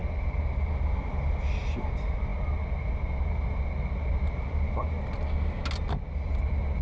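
Steady low rumble of a vehicle's engine and road noise heard from inside the cabin, with a faint steady high tone and two sharp clicks about five and a half seconds in.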